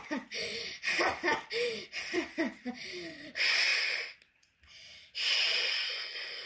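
A child's voice making wordless, growly vocal noises: a quick run of short rising-and-falling sounds for about three and a half seconds, then two long wheezing, hissing breaths, the second fading away.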